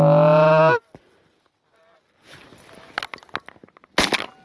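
One long, steady goose honk for about a second, then soft rustling with small clicks, and a single sharp shotgun blast about three and a half seconds in.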